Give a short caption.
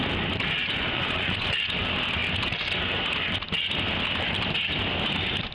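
Automatic paper cup forming machines running at speed.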